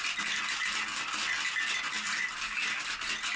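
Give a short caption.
Ice cubes rattling rapidly and continuously inside a metal two-tin cocktail shaker as a daiquiri is shaken to chill it.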